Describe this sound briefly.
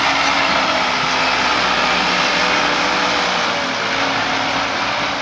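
Massey Ferguson 265 tractor's three-cylinder diesel engine working under load as it pulls a heavily loaded trolley of soil past.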